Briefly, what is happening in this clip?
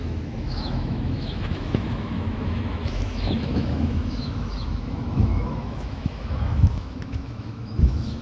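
Street ambience.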